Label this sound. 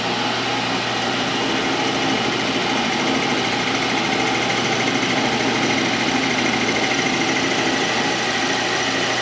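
metal lathe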